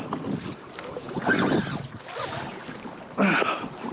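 Small waves slapping and sloshing against a plastic kayak hull, with wind on the microphone; two louder splashes, about two seconds apart.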